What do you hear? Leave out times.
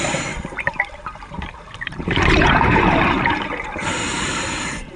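A diver's breathing heard underwater.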